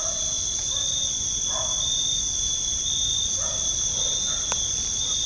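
Night-time chorus of crickets and other insects: a steady, high-pitched trill. Under it a faint lower sound comes back about every two seconds, and there are a couple of sharp clicks near the end.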